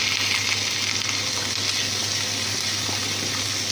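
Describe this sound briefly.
Green chillies and garlic cloves sizzling in hot mustard oil in a frying pan: a steady, loud hiss, with light scrapes and ticks as a wooden spatula stirs them. A steady low hum runs underneath.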